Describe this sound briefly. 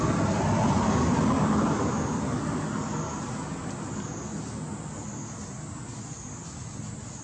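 Outdoor background noise like road traffic.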